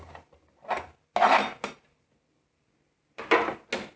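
Short scrapes and knocks of a knife scraping chopped onion and garlic off a cutting board into a multicooker's bowl, in four brief bursts with silence between, the loudest about one and a half seconds in.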